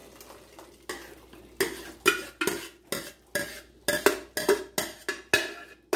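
A metal utensil scraping and knocking against the inside of a tilted aluminium pot as cooked white hominy (canjica) is scooped out into another pan. Quick strokes with a metallic ring, about three a second, starting about a second in.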